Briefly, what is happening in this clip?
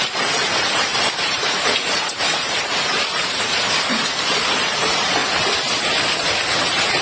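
Hailstorm: hailstones pelting down on lawn and paving, a loud, steady hiss of countless small impacts.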